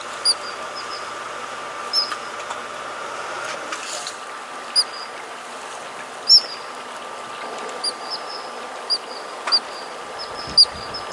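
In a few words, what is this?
ground squirrel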